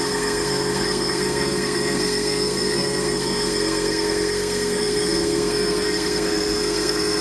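A 6040 CNC router's spindle and end mill cutting into a square steel bar: a steady tone with a rough, rattling edge from the cut. It stops abruptly near the end.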